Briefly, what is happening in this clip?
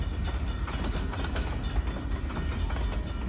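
Freight train's open-top hopper cars rolling past close by: a steady, loud low rumble and rattle of steel wheels on the rails, with no let-up.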